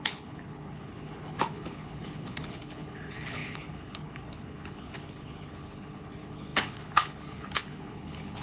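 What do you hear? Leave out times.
Plastic vacuum bag being handled and smoothed over a vacuum sealer's suction bar, with scattered light clicks and taps.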